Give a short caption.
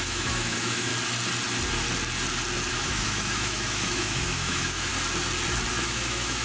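Electric blender motor running at full speed, grinding boiled chana dal into a smooth paste.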